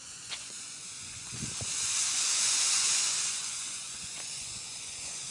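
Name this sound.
smoke canister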